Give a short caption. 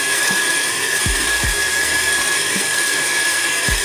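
Electric stand mixer running steadily while beating margarine in its steel bowl.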